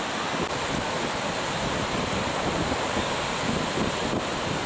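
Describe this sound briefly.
Sea surf washing and breaking on a beach, a steady rushing noise with wind buffeting the microphone.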